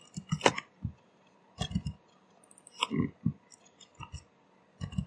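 Computer keyboard keys and mouse buttons clicking in short clusters, with the loudest clicks about half a second in and again past the middle.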